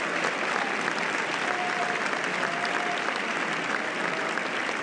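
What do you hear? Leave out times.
Theatre audience applauding steadily, the dense clapping of a large crowd.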